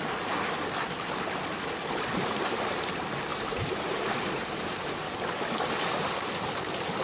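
Steady rush of shallow river water, with light splashing from elephants wading through it and a few sharp splashes near the end.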